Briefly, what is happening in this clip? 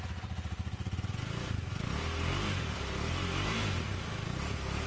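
KTM 390 Duke's 373 cc single-cylinder engine running in neutral and heard at its stock exhaust silencer: a steady idle, with the revs raised several times.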